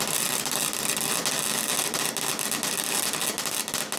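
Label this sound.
welder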